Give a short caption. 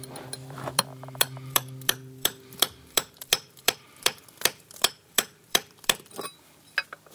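A hand tool striking and chipping at the mortar joint between foundation stones.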